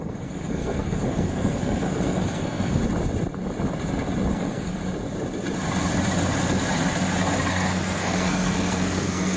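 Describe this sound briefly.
Kubota DC-70 Plus combine harvester running under load as it cuts and threshes rice: a steady diesel engine drone with a low hum, mixed with the rushing noise of the machinery.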